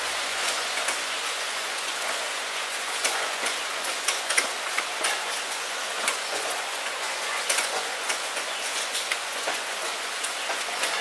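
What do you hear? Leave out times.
Steady rain, an even hiss dotted with many separate sharp drop taps throughout.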